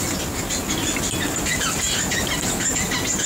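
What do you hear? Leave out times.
Cockatiel bathing in a shallow dish of water.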